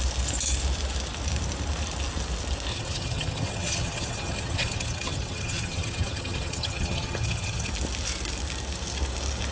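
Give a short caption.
Chicken quarters sizzling on a barbecue grill rack, a steady frying hiss over a low hum, with a few sharp pops.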